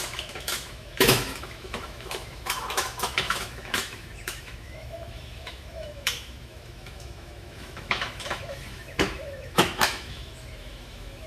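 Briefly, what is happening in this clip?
Kitchen clatter.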